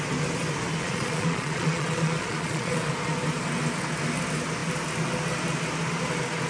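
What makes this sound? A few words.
car engine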